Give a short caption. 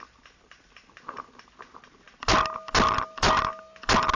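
Paintball marker firing.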